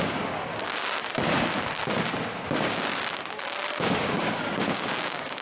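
Aerial fireworks shells bursting in a dense run, sharp bangs over constant popping, with the loudest reports about one, two and a half, three and a half and four and a half seconds in.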